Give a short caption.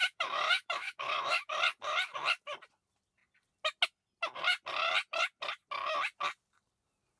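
Wild turkey gobbling loudly and repeatedly: about ten rapid, rattling gobbles in half a minute, some running together into longer bursts.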